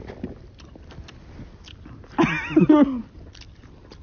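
Close-up eating sounds: scattered crunches and mouth clicks of people chewing. About two and a half seconds in, a short, loud burst of a person's voice with a rising and falling pitch.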